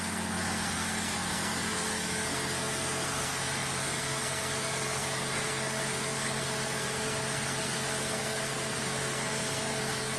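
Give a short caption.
Cummins NTA-855-G2 turbocharged, aftercooled inline-six diesel engine of a 300 kW standby generator set running steadily at constant speed.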